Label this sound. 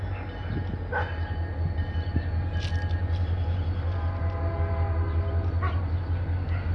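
locomotive horn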